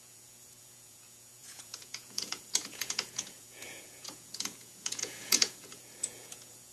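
A quick, irregular run of light metal clicks and taps from a small bar of tool steel being handled against a milling-machine vise and dial test indicator while the set-up is trammed square. It starts about one and a half seconds in and stops about a second before the end.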